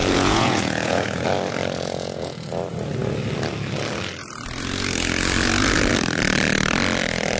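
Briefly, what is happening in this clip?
Classic motocross bikes racing past, their engines revving up and down, the sound swelling and fading several times as bikes come by.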